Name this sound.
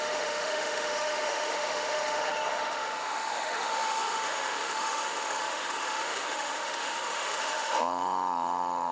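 leaf blower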